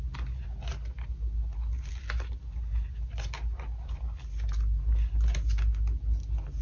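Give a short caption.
Clear plastic binder pocket sleeves crinkling and clicking as a photocard binder's pages are handled and turned by hand, in irregular rustles and taps. A steady low hum runs underneath.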